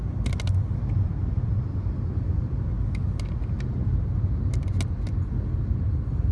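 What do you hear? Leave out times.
Fiat 500e electric car driving at speed, heard from inside the cabin: a steady low rumble of tyre and road noise with no engine note.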